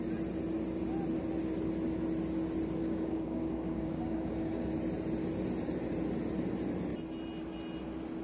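Backhoe loader's diesel engine running steadily with a strong hum while its bucket lifts the front of a pickup truck; the sound drops in level about seven seconds in.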